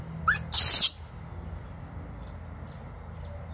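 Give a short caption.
Baby macaque giving a series of short, high calls, each rising and falling in pitch.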